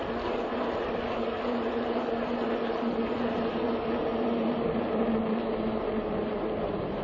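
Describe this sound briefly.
RadMini electric bike in motion: a steady hub-motor hum whose pitch drifts slowly with speed, over wind and tyre noise.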